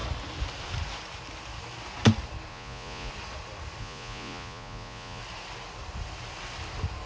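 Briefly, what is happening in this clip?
Wind buffeting the microphone in gusts, as a low rumble that rises and falls.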